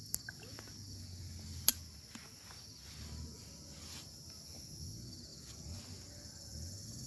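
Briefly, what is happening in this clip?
Crickets chirping steadily in the background, with a few sharp clicks of metal camp cookware being handled.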